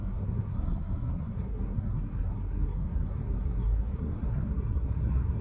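A vehicle's engine and road noise heard from inside the cabin while driving: a steady low rumble with an even hiss above it.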